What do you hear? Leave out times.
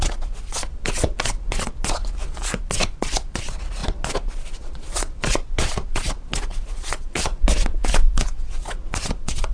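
A deck of tarot cards being shuffled by hand.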